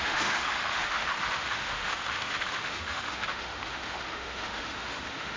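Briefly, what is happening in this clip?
Tractor-trailer dump truck driving slowly past on wet pavement: a steady hiss of tyres on water over the low hum of its diesel engine, both fading as it pulls away.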